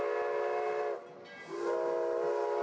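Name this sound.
steam locomotive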